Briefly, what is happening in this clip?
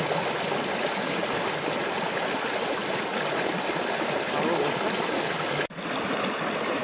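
Fast-flowing forest stream rushing and splashing over rocks and small cascades, a steady rush of water.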